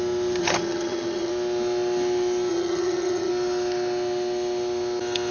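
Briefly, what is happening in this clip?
Steady electrical hum from a powered-up OOYA radial arm drill, one strong even tone with fainter overtones.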